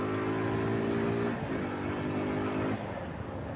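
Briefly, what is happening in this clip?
Rusi Gamma 200 motorcycle engine accelerating, its pitch rising slowly.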